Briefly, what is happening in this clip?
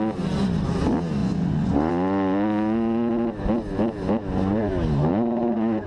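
Super mini motocross bike engine heard from its on-board camera, revving up and down.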